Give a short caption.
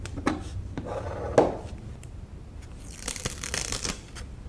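Paper stickers being peeled off their backing and handled on journal paper: irregular short peeling and rustling swishes with pauses between them, and a few sharp ticks.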